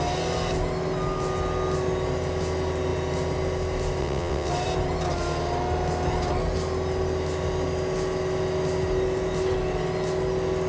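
Cat SG18B high-flow stump grinder on a skid steer, its cutting wheel grinding into a stump with the loader's engine run up to full throttle. A loud, steady machine drone, with a few short higher tones coming and going.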